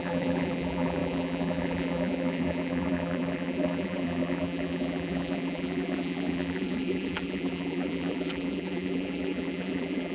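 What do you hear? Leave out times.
Noritsu QSF-V50 minilab film processor running, with a steady mechanical hum from its drive turning the rack gears and shafts in the processing tanks.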